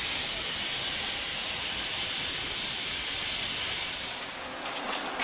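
Plasma cutting torch on a CNC plasma cutting machine hissing steadily with its jet of air, dying away about four and a half seconds in. A few faint clicks follow near the end.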